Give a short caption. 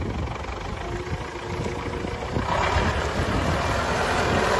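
Case 1394 tractor's four-cylinder diesel engine running steadily close up, with a strong low hum.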